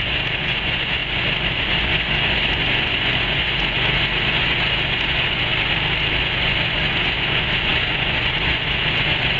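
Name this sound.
outboard motor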